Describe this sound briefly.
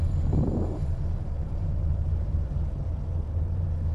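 Car ferry's engines running with a steady low drone.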